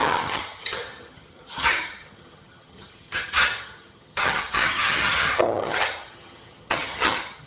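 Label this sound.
putty knife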